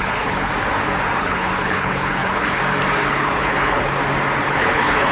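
Steady machine noise: an even rushing sound over a low hum, holding level throughout.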